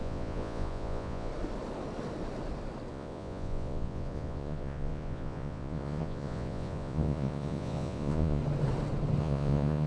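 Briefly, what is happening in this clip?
Wind buffeting the microphone over surf and choppy water, with the outboard motors of passing center-console boats running through the waves.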